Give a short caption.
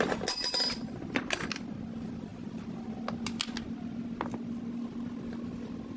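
A machine running with a steady hum, with scattered clicks and knocks over it.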